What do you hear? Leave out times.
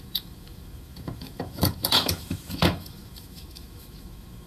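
Small fine-pitch wire cutters being handled: a single click.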